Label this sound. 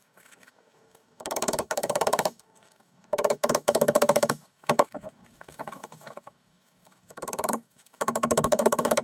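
impact driver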